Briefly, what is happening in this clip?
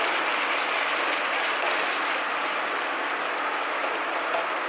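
Butter sauce with squid pieces bubbling and sizzling in a nonstick frying pan as it is brought to a boil, a steady crackling hiss.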